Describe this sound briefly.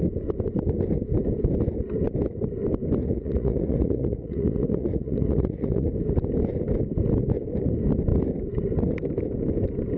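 Wind rumbling over a Garmin VIRB action camera's microphone as it rides on a road bicycle. The rumble is steady and loud.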